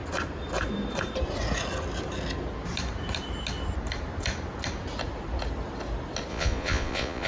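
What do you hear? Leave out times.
Kitchen knife chopping green chillies and garlic on a wooden cutting board.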